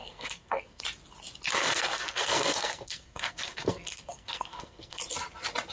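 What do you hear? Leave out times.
Close-up chewing and biting of fried chicken wings: irregular crunches, wet smacks and crackles as the meat is bitten and pulled off the bone.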